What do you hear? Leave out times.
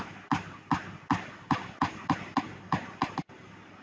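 Metal-on-metal tapping.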